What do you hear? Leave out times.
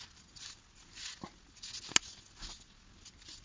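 A cloth rag rubbing around a chainsaw clutch drum, heard as soft, irregular swishes.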